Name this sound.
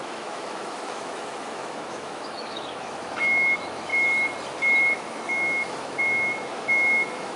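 reversing alarm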